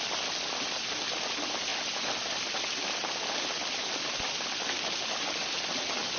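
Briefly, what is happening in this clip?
Steady rain falling on a surface: a dense, even hiss with most of its weight high up and hardly any low rumble.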